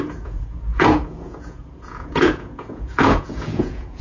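Five sharp clicks and knocks, about one a second, as a motorcycle helmet is handled, with the last click the loudest.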